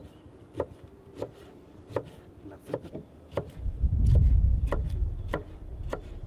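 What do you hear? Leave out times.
Kitchen knife slicing a peeled potato into thin strips on a wooden cutting board.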